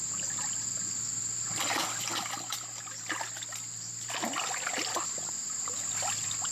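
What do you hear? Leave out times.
Hands splashing and churning in shallow muddy water, groping by hand for fish.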